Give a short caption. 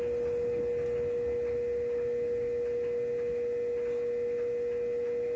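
A steady pure tone at one unchanging pitch.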